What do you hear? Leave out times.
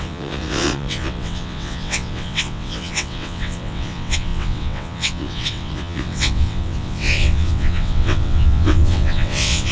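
Eating at the table: chewing and biting, with many small clicks and taps, over a steady low hum.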